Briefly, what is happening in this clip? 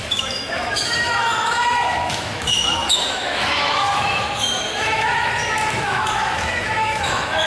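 A girls' basketball game in a gymnasium: a basketball bouncing on the hardwood court again and again, with players, coaches and spectators calling out, all echoing in the large hall.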